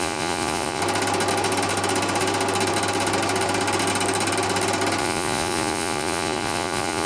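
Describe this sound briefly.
Cine film projector running: a steady, fast mechanical clatter over a low hum, unchanged through the picture cuts.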